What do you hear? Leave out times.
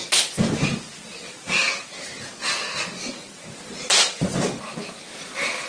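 Boy landing flips and jumps on a mattress.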